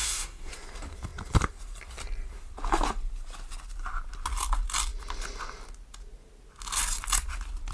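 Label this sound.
sticker packet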